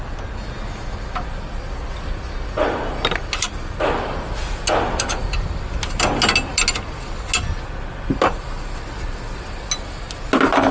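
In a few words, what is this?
wrench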